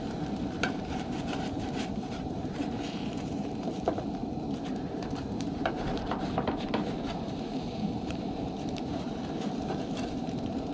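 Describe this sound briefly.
Eggs in a basket frying in olive oil in a nonstick pan on a propane camp stove: a steady sizzle and burner hiss.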